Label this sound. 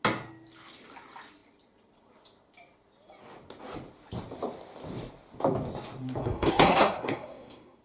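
pouring water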